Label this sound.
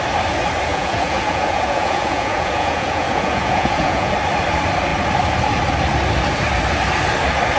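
freight train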